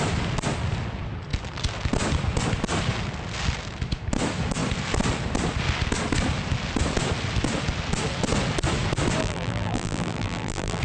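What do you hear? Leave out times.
Aerial fireworks shells going off at close range: a dense, continuous barrage of bangs and crackling.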